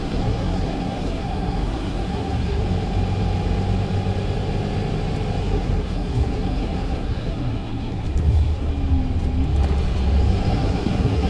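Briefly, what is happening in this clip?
Mercedes-Benz Citaro C2 LE city bus with a Voith automatic gearbox, heard from inside while driving.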